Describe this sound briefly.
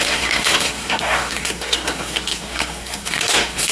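Plastic wrapper of a sterile Foley catheter kit crinkling as it is opened and pulled off the tray.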